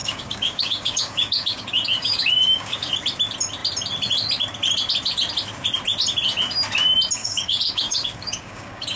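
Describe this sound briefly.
Several domestic canaries chirping and singing together in a cage: a steady stream of quick, high chirps and trills, with a few short rising notes now and then.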